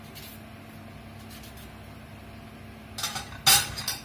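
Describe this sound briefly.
Kitchen utensils clattering.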